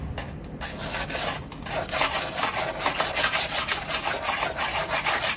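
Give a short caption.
Razor blade scraping cured Z-Poxy resin off a fiberglassed model-airplane fuselage to level it.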